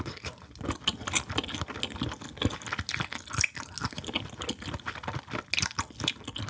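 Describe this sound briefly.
Close-miked chewing and biting of cooked whelk meat, a dense, continuous run of wet mouth clicks.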